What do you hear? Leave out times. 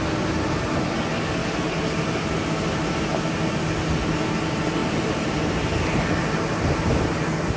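Vlaming bulb harvester lifting tulip bulbs in heavy clay. Its sieving webs, rollers and drive make a steady mechanical rumble with a constant hum of a few steady tones.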